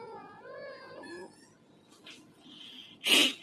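A drawn-out, wavering, high-pitched cry lasting about two seconds, followed near the end by two short, loud bursts.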